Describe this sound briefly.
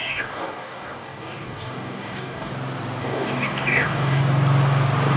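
Red-whiskered bulbuls giving short, quick chirping calls.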